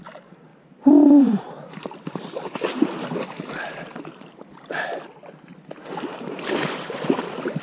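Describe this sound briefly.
Water splashing and sloshing in irregular bursts as a hooked wels catfish fights on the line.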